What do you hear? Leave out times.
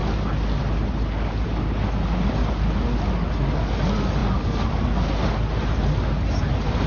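Small boat under way on a river: its motor running steadily, water rushing along the hull, and strong wind buffeting the microphone.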